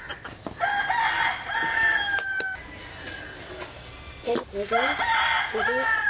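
A rooster crowing twice, each crow rising in short steps and ending in a long, slightly falling held note: once about half a second in and again about four and a half seconds in.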